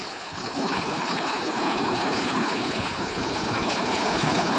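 Steady wash of sea surf against a rocky shore, an even rushing noise that grows slightly louder.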